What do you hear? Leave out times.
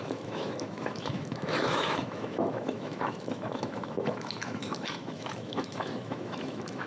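Two people eating fried rice and chilli chicken by hand from metal plates: close-up chewing and wet mouth sounds mixed with squishing of rice and many irregular sharp clicks and smacks.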